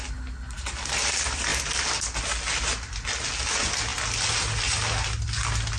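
Clear plastic zip-top shipping bag crinkling and rustling as it is opened and a dress is pulled out of it, over a steady low hum.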